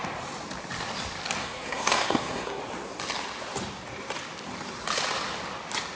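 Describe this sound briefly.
Hockey skate blades scraping and carving on rink ice in a series of short hisses as a goalie pushes across the crease and drops down.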